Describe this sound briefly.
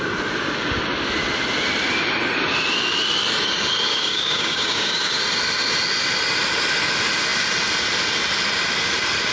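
Funke 7M three-stage ground fountain firework burning.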